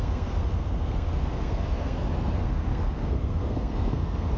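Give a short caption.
Steady wind rumble on the roof-mounted microphone of a moving car, with road noise from the car driving along paved old-town streets.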